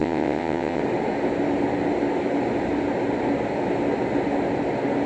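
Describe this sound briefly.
Steady, even rumbling noise with a constant low hum running under it, unchanging throughout.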